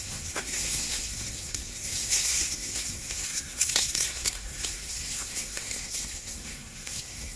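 Fire of dry palm fronds and leaves burning briskly: a steady hiss dense with sharp crackles and pops, fading out near the end.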